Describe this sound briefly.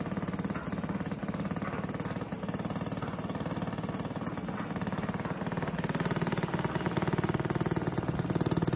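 Villiers 10 petrol engine on a Barford cement mixer running steadily, turning the mixer drum through its belt pulley.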